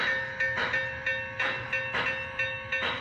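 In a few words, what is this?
model train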